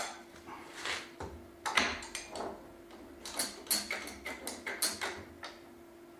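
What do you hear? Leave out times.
Metal clamps clinking and clicking as they are fitted onto a wooden board and tightened lightly by hand.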